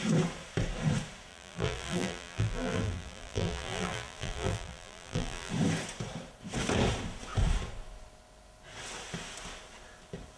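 A dancer rolling and sliding across a paper-covered floor: irregular scuffs, rubs and soft thumps of his body and of his lead-fitted gloves and shoes dragging on the paper as they draw lines, the loudest knock about six and a half seconds in.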